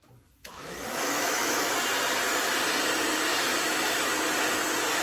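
Handheld hair dryer switched on about half a second in, spinning up quickly and then blowing steadily.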